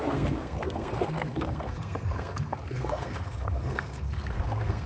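Wind buffeting the phone's microphone in gusts, over small waves lapping in shallow water.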